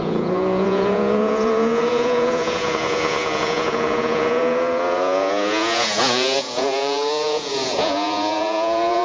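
Kawasaki 500 three-cylinder two-stroke running through WTF expansion chambers, accelerating hard with a rising engine note. Then a few quick dips in pitch, each climbing straight back, as it shifts up through the gears.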